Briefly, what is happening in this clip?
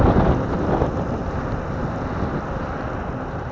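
Off-road electric skateboard rolling on wet asphalt.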